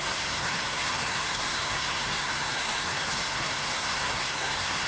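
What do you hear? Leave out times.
Steady rush of wind and tyre noise from a car driving at speed, heard from inside the car, with no clear beat or tone standing out.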